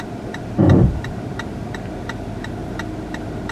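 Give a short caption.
Car engine idling, heard inside the cabin as a steady low hum.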